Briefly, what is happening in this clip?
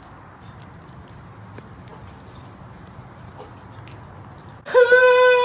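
A cricket trilling one steady high note over faint background hiss.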